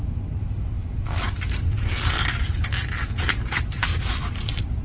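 Gloved hands handling a plastic cordless impact wrench and its battery: soft scraping and rustling with several light clicks, starting about a second in and stopping near the end.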